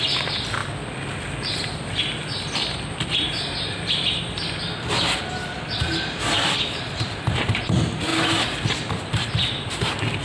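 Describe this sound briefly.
Soft, slightly sticky bread dough being kneaded and folded by a gloved hand on a floured silicone mat: faint squishing and patting.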